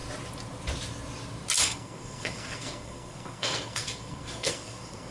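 About half a dozen light taps and rustles as battered potato slices are set down on a parchment-lined baking tray, with one sharper knock about two seconds in.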